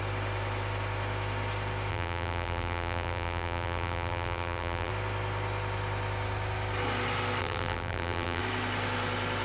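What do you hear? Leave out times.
Diesel injection pump test bench running steadily, its drive motor spinning a Bosch diesel injection pump under test with a constant hum.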